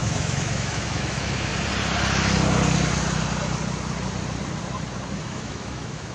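An engine droning past, swelling to its loudest about two and a half seconds in and then fading away.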